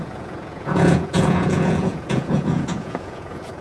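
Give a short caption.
Fibreglass catamaran hull knocking and scraping against its trailer as it is pushed and shifted by hand.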